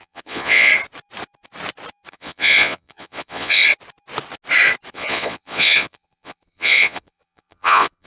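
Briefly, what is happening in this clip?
A man breathing hard through a high-intensity bodyweight exercise.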